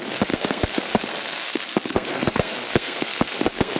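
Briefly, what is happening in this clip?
Professional fireworks display: aerial shells bursting in a rapid, continuous string of bangs.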